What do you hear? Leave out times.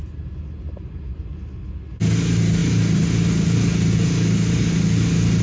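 A milling machine running and cutting metal on a turbocharger part, a steady machine hum with a higher whine.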